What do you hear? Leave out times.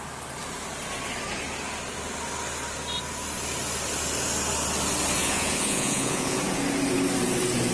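Road traffic passing.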